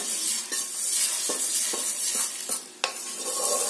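Roasted vermicelli tipped from a nonstick pan into a pot of boiling water, which hisses steadily. A spatula scrapes the last strands out of the pan, with several sharp clicks as it knocks against the pan's rim; the loudest comes about three seconds in.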